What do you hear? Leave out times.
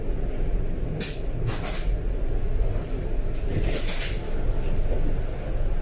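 A Berlin A3L71 U-Bahn train running between stations, heard from inside the car: a steady low rumble of wheels and running gear, broken by a few short sharp clacks.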